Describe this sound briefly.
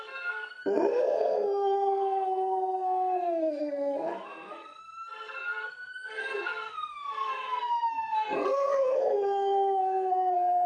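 Golden retriever howling along with a wailing siren: several long howls, each rising, holding a steady pitch and sliding down, over the siren's slow rising and falling sweeps.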